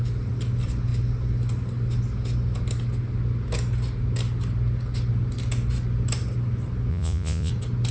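Small scissors snipping excess paper off a model-kit decal sheet: a run of faint, irregular snips over a steady low hum.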